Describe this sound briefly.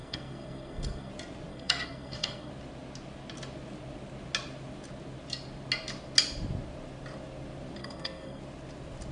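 Screwdriver driving small screws into brass standoffs on a chassis plate: scattered light metallic clicks and ticks, with about six duller knocks as the plate is handled, over a steady low hum.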